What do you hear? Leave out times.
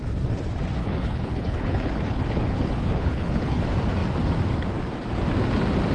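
Wind rushing over the microphone of a skier's body-worn camera, with the hiss of skis sliding on groomed snow.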